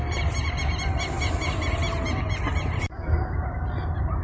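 A flock of birds calling, a rapid string of short, repeated honking calls that cuts off abruptly about three seconds in, with fainter calls after it.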